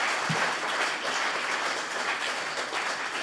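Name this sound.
audience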